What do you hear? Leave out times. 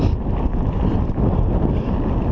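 Wind buffeting a GoPro camera's microphone and a mountain bike's tyres rumbling along a rough dirt road, in a steady loud roar. Scattered short clicks and rattles from the bike run over it.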